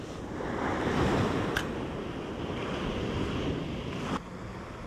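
Ocean surf washing up a sandy beach, with wind buffeting the microphone. The wash swells loudest about half a second in, a single sharp click comes about one and a half seconds in, and the sound drops suddenly about four seconds in.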